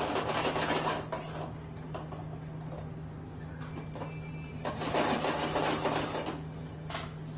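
Metal ladle scraping and stirring rice in a steel wok, in two spells of rapid scraping with a few sharp knocks, over a steady low hum from the kitchen extractor hood.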